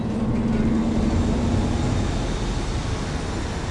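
Steady low rumble of a rapid-transit bus on the move, heard from inside the passenger cabin, with a faint steady hum that fades out about halfway through.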